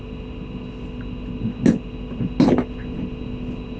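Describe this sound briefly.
Fingernails picking at the seal sticker on a cardboard smartphone box: a handful of sharp, separate clicks at irregular intervals, with small scratches between them.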